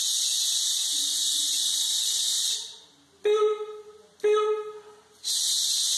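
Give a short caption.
A man's voice imitating sounds.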